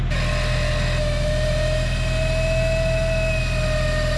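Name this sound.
tractor engine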